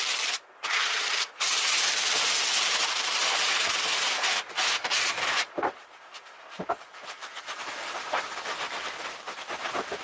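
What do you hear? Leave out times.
Sandpaper rubbed by hand over oak strip flooring boards.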